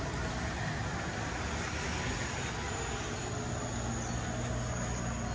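Steady outdoor background noise with a low hum underneath, and a faint thin high whine from about halfway through; no distinct single event stands out.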